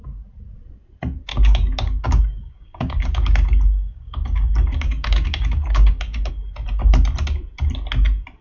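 Typing on a computer keyboard: rapid runs of keystrokes starting about a second in, with a brief pause near the end before a last burst of keys.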